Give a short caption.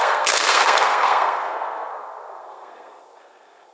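Footsteps crunching through snow.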